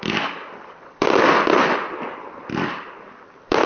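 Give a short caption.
Aerial fireworks bursting overhead: a string of sharp bangs, each trailing off.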